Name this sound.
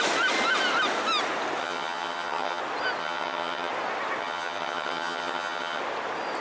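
gull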